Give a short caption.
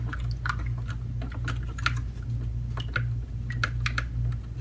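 Wooden popsicle stick stirring a runny glue, water and paint mixture in a small mixing bowl, making quick irregular clicks and scrapes against the bowl, over a steady low hum.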